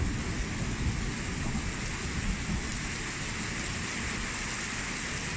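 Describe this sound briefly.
Steady rain falling in a thunderstorm, with thunder rumbling low underneath.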